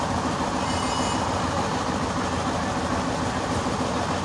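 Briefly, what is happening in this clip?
Crane truck's diesel engine running steadily.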